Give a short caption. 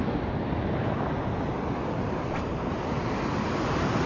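Surf washing on the shore.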